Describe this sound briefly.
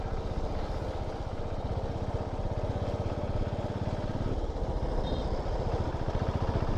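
Motorcycle engine running steadily as the bike is ridden along a road, with road and wind noise.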